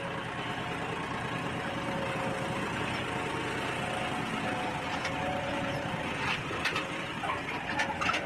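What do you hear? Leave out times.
Tractor engine running steadily under load as it pulls a mouldboard plough through dry, cloddy soil.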